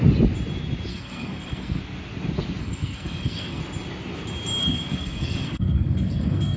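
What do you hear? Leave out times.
Chimes ringing in short, clear, high tones, struck again and again at irregular intervals over a low steady background rumble.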